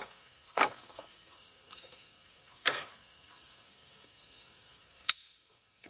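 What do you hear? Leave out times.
Insects shrilling steadily in a high pitch. Scattered short knocks and clicks run through it.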